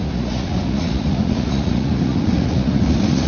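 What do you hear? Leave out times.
SNCB AM80 electric multiple unit pulling out of a platform and accelerating past, the running noise growing steadily louder.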